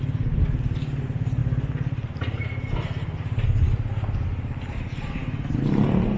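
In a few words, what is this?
vehicle engine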